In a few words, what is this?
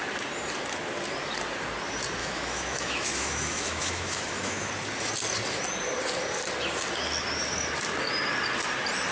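chicken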